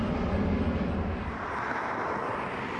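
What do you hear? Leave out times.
Embraer ERJ-145 regional jet's two rear-mounted turbofans at takeoff power, growing louder with a rising turbine whine as it runs down the runway and lifts off.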